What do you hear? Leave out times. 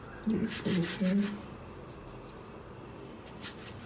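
Short rubbing and scraping strokes on thick handmade watercolour paper, several in a row.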